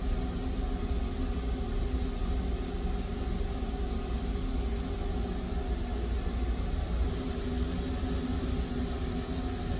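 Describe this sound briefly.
Steady low drone of a car ferry's engines and machinery heard inside the ship, a deep rumble with a constant hum of several held tones.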